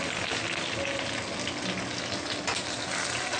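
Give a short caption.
Whole snapper frying in oil on banana leaves in a pan, sizzling and crackling steadily.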